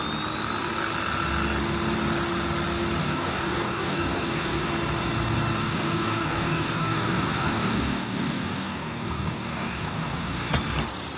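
Electric hand drill running steadily, its bit boring into a Yale double-track lock cylinder to drill out the pins. The motor's whine sinks in pitch about seven and a half seconds in and then climbs back up.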